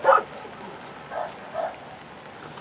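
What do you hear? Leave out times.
A dog barking, four short barks.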